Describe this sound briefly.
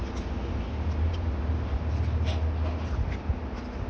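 Instax photo prints and paper sliding and rustling against a notebook page as they are handled and pressed into place, with small scattered clicks.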